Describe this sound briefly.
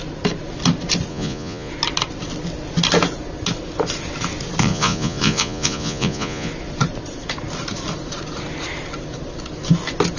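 Scattered light clicks, taps and scrapes of hard plastic as the housing of a Vitek VT-1201 electric iron is pried and lifted apart by hand during disassembly, a few clicks sharper than the rest.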